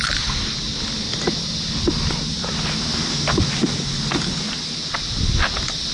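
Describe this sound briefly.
Scattered knocks and clicks of an angler moving about on foot and handling a spinning rod and reel.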